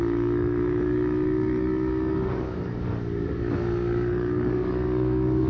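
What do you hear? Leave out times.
125cc dirt bike's single-cylinder engine running at road cruising speed, its pitch dipping and climbing back several times as the revs change.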